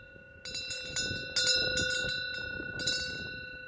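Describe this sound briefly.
Korean temple wind bell (pungyeong), a metal bell whose clapper hangs a fish-shaped wind sail, struck again and again in irregular clusters as the wind swings the fish, its ringing hanging on throughout. Gusts of wind rumble underneath, swelling and dying away several times.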